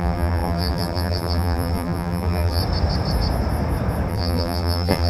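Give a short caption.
Insects singing: a high trill that comes and goes in bouts, over a steady, faster-pulsing and even higher trill.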